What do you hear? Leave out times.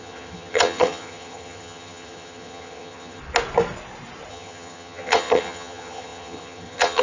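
Computer mouse button clicking.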